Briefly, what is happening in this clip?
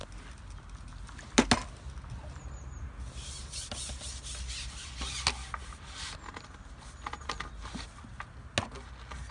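A few sharp knocks.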